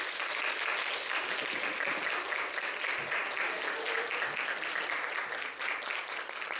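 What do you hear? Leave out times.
Audience applauding.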